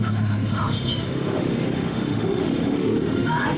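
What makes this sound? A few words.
vehicle engine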